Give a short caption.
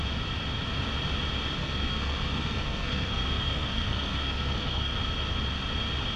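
Airbus AS350 (H125) helicopter in steady cruise flight, heard from inside the cabin: the single turbine engine's constant high whine over the low drone of the main rotor and airframe.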